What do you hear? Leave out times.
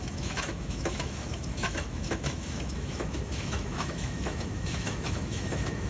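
Salt refinery machinery running.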